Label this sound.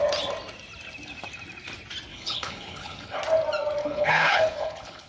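water splash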